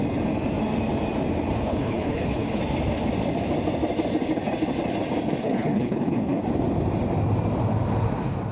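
Empty intermodal freight cars rolling past at speed: a steady rumble and clatter of steel wheels on rail. It dies away near the end as the last car goes by.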